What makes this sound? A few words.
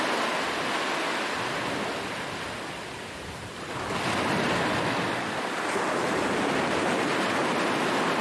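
ocean waves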